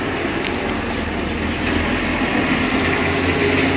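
Steady low background hum and hiss with no distinct event standing out.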